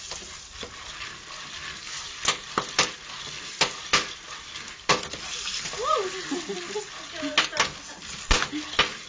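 Dried corn kernels toasting in hot oil in a half-lidded pot: steady sizzling with sharp pops as kernels burst and jump, while a wooden spoon stirs them around the pot.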